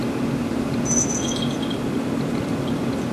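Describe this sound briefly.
Cats playing with a toy mouse on a string.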